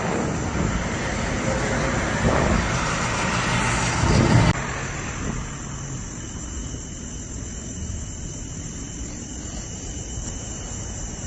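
Road traffic noise from a passing vehicle, dropping off sharply about five seconds in. After that a quieter, steady background of crickets remains.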